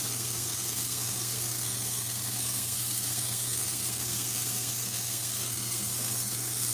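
Chapli kebabs sizzling steadily in a nonstick frying pan on a high flame, frying in the fat cooking out of the meat, with no oil added.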